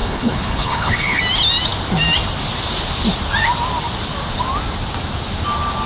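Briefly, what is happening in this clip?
High chirping animal calls in forest.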